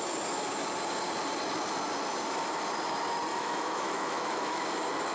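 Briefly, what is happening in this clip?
MTR M-Train (Metro Cammell electric multiple unit) accelerating in a tunnel.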